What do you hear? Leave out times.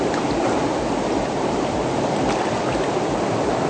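Fast river current rushing below a small weir, a steady churning wash of water.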